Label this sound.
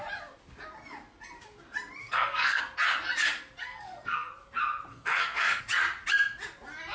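dog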